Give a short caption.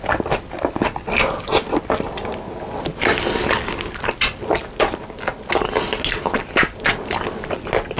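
Close-up eating sounds of BBQ-sauce-coated fried chicken drumsticks: bites into the coating and chewing, an irregular run of short snaps and mouth clicks.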